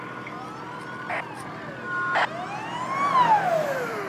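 Fire truck sirens wailing, their pitch sweeping slowly up and down, with more than one siren overlapping. Two short, sharp sounds cut in, about a second and a half and two and a half seconds in.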